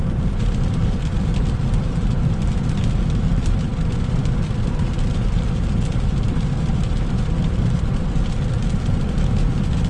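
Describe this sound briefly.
Steady road noise inside a moving car's cabin on a rain-soaked highway: tyres hissing on the wet pavement over a low drone from the engine and road.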